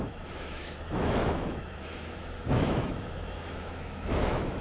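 Motorcycle engine running steadily while the bike fords a shallow mountain stream, with surges of splashing and rushing water about every second and a half.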